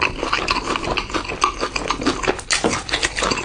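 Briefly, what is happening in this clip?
A person biting into and chewing crispy-coated fried chicken close to the microphone: a dense run of crunches and crackles.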